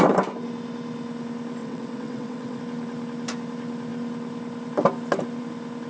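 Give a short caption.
A heavy machine's engine runs steadily.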